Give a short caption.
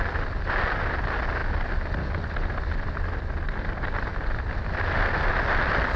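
Rushing wind on the microphone of a camera mounted on a hang glider in flight, a steady low rumble with a hiss that swells and eases as the airspeed changes.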